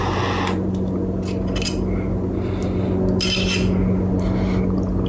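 A lighter clicks once, followed by a brief hiss as the small glass pipe is drawn on, then light clicks and clinking as the glass pipe and lighter are handled, loudest about three seconds in. A steady low hum runs underneath.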